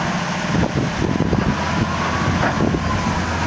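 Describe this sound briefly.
Sennebogen 6140E HD dragline crane with its Cat C27 diesel engine running steadily under load while the machine swings and lowers its Esco bucket. Over the engine comes a thin mechanical whine that wavers in pitch, plus a few short knocks.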